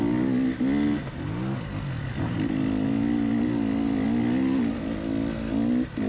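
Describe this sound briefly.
Dirt bike engine revving up and down under the rider's throttle on a twisty trail, the pitch climbing and falling again and again.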